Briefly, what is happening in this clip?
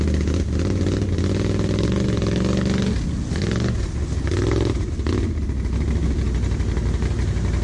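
V-twin ATV engine heard from the rider's seat, running and revving up and down unevenly as the quad works through deep mud, with clattering and splashing of mud and water.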